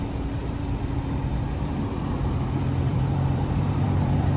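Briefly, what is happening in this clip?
Motor-vehicle engine and traffic noise in the open air.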